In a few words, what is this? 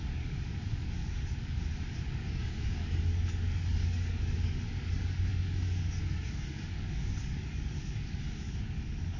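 street ambience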